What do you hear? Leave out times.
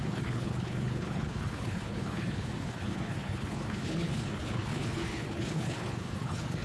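Fountain jets spraying and splashing into a lake: a steady rushing hiss of falling water, with a steady low rumble underneath.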